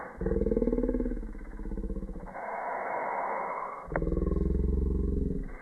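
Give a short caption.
A man's voice, heavily muffled and distorted with its high end missing, so that it comes across as a growl rather than clear words.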